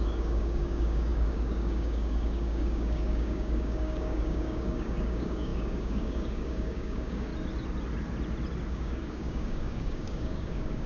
Route Du Capitani, Monferran-Savès, France - lockdown 1 km - noon - angelus rings
recorded during first lockdown, in the field between National 124 and the village (1km from the church was the limit authorized). Zoom H6 capsule xy